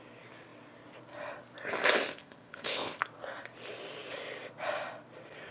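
A woman huffing and blowing air out through her open mouth, several hard breaths with a couple of mouth clicks, from the chilli burn of extremely hot spicy peanuts. The loudest breath comes about one and a half seconds in.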